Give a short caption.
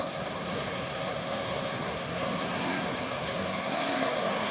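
Valtra T191 tractor's diesel engine running steadily under load as it drags a levelling implement through wet mud.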